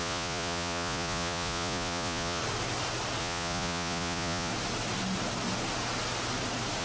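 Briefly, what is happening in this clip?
Steady, loud rushing noise with a low hum underneath, unchanging throughout.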